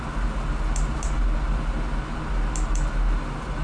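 Two pairs of sharp computer mouse clicks, the two clicks of each pair about a fifth of a second apart, faint over a low steady hum.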